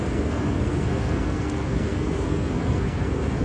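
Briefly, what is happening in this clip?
Steady low rumble, unbroken and even in level throughout.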